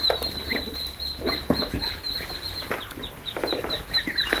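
Farmyard poultry clucking and giving short calls while feeding, over a steady, fast, high-pitched chirping in the background.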